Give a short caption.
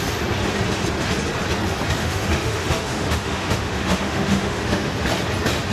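Freight train tank cars rolling past close by: a steady rumble of steel wheels on rail.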